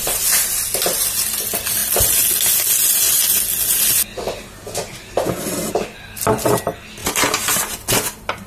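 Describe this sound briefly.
Kitchen clatter of bowls and utensils knocking and clinking on a stone countertop, including a small ceramic bowl being set down.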